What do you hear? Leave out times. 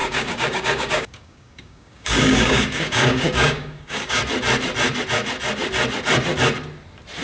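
Japanese pull saw cutting across a timber post for a tenon, the hand-drawn blade going in steady, even back-and-forth strokes.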